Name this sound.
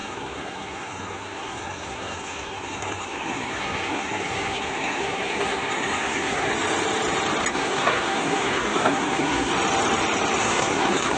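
tractor engine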